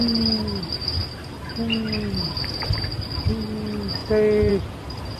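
Crickets chirring steadily at a high pitch in the riverside vegetation. Four short, low hums come over it, each holding a note and then sagging in pitch.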